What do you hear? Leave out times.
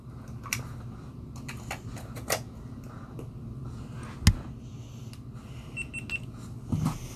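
Scattered light clicks and taps of small objects being handled on a table.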